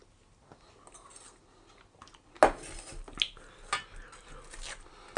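Metal spoon clinking and scraping against a stainless steel bowl a few times, starting about two and a half seconds in, the first clink the loudest.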